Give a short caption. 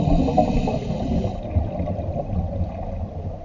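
Scuba diver breathing through a regulator underwater.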